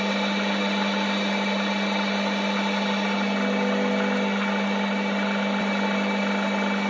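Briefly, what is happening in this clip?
Lathe running steadily with a constant hum, its four-jaw chuck spinning a nylon split bush while the bush is parted off.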